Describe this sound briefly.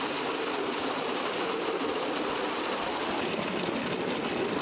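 Bamboo train (norry) running along the rails: its small 6-horsepower gasoline engine running steadily under the clatter of the steel wheels on the track, a loud, even din.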